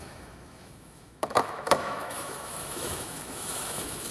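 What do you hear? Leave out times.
Framed pictures being handled and unpacked from a box.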